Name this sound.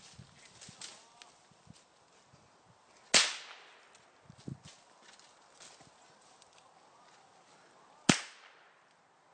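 gunshot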